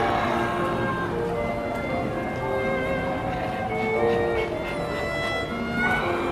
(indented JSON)
{
  "title": "Inokashira, Mitaka-shi, Tōkyō-to, Japonia - Park Performers",
  "date": "2015-01-24 15:30:00",
  "description": "Recorded during a saturday afternoon. Kichijouji and Inokashira Koen are very popular places among street performers and artists all around Tokyo. Here you can hear the mixture of several performances going on at once. Recorded with Zoom H2N.",
  "latitude": "35.70",
  "longitude": "139.58",
  "altitude": "53",
  "timezone": "Asia/Tokyo"
}